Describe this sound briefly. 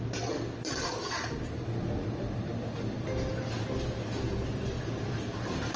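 Metal spoon clinking and scraping against a ceramic bowl of stewed papaya and beef.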